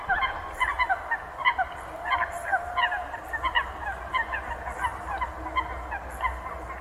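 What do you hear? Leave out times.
A large flock of water birds calling all at once: a dense, continuous chatter of short overlapping calls.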